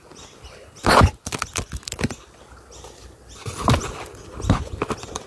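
Scattered rustles and light knocks of kayak gear and packaging being handled, with one short, louder burst of noise about a second in.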